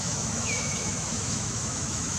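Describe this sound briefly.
Steady outdoor background noise: a low rumble with a high hiss over it, like wind and distant traffic.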